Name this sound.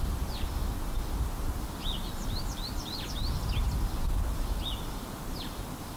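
birds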